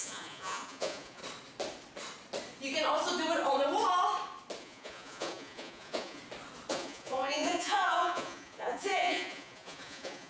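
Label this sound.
footsteps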